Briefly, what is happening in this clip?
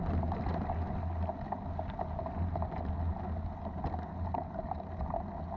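Mountain bike rolling over a rough gravel and dirt track, heard through a camera mounted on the bike: steady tyre rumble with many small rattles and knocks from the bumps, and wind on the microphone.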